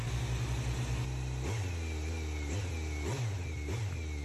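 Kawasaki Z900's inline-four engine running through an Akrapovic carbon silencer. It idles steadily, then from about one and a half seconds in gets about five quick throttle blips, each rev rising and dropping back to idle.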